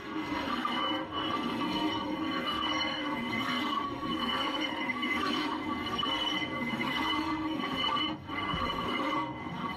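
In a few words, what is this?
sandpaper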